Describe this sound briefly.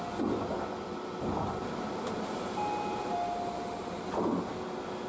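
Interior of a Tobu 30000 series commuter train car, with a steady hum throughout.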